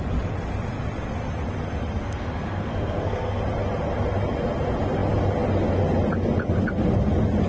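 Twin-turboprop airliner (ATR 72) heard from inside the cockpit while rolling along the runway just after touchdown: a steady, loud rumble of engines, propellers and wheels, growing a little louder over the last few seconds.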